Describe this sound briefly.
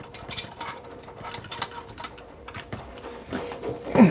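Hand tools and metal engine parts clinking and tapping against an aluminium Harley-Davidson knucklehead crankcase and its steel workbench while the gearcase cover is fitted: scattered clicks and knocks with pauses between.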